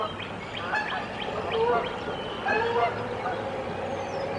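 A Canada goose and her newly hatched goslings calling on the nest: a string of short chirping calls, some falling in pitch, over a steady low hum.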